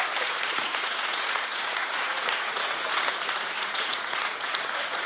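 A roomful of guests applauding steadily, many hands clapping at once. Near the start a brief high sound rises above the clapping.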